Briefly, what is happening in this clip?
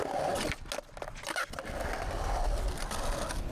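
Skateboard rolling on concrete in a bowl and skatepark.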